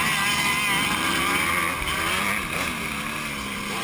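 A Honda CRF150R motocross bike's four-stroke single-cylinder engine revving hard, its pitch rising and falling through the gears, amid a pack of other dirt bikes. It gets somewhat quieter about two and a half seconds in.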